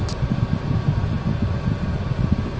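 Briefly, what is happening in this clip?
Steady low rumble of background noise inside a car, with a few faint ticks.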